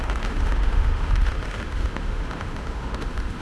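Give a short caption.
Rain falling steadily, with many small drops ticking and a low rumble underneath.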